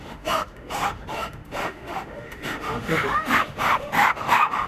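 Footsteps scraping on a paved path, about two a second, coming faster and louder in the second half.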